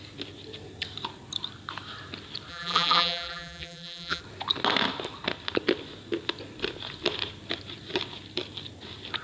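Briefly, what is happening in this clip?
Slate pieces being bitten and chewed: crisp, brittle crunching in irregular crackles.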